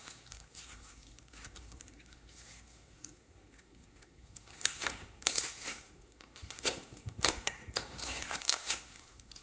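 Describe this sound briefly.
Hands stretching, folding and squeezing slime, making sticky crackling and popping sounds. The crackling comes in three spells.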